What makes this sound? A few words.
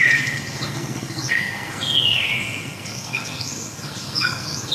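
animal call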